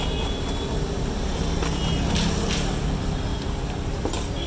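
Steady street traffic noise, with a few short rustling scrapes about halfway through and near the end as a spoon stirs bhel in a paper cone.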